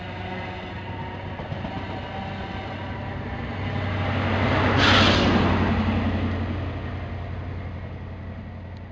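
High Speed Train passing along the platform with the steady drone of a Class 43 power car's diesel engine. It swells to a loud, hissing rush as the power car goes by about four and a half seconds in, then fades.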